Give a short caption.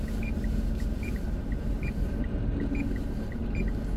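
Motorcycle engine running steadily with a low rumble.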